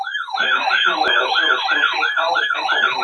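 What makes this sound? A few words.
weather radio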